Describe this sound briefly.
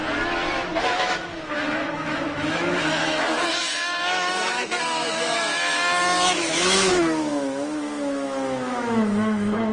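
Racing Fiat 127's four-cylinder engine revving hard through the gears, its pitch climbing and dropping with each shift.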